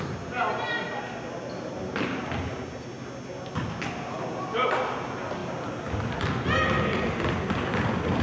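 Live youth basketball in a gym: a basketball thumping on the hardwood floor and shouts from players and spectators. The voices thicken into crowd noise over the last few seconds as a shot goes up.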